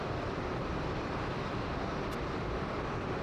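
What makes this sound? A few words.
airport ambience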